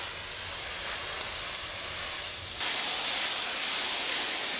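Garden hose spray nozzle hissing steadily as a jet of water sprays onto the sawdust packing around bare-root fruit trees.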